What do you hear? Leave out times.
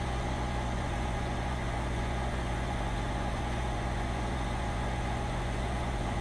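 Kubota compact tractor's diesel engine idling steadily, a constant low drone with a thin steady whine above it.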